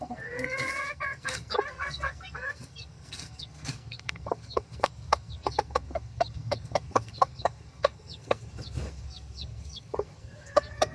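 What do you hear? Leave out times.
One-day-old Silkie chicks peeping rapidly and constantly, while their mother hen clucks to them in several runs of low, repeated clucks.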